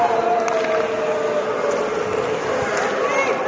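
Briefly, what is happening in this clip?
Crowd noise in an ice hockey arena during play.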